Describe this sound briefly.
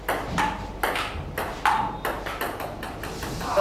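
Table tennis ball being hit back and forth in rallies, clicking on the paddles and bouncing on the table in quick runs of sharp ticks.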